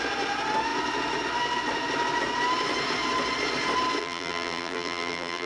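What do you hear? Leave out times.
Electric stand mixer motor running at raised speed, beating crumbly cookie dough to bring it together into a dough.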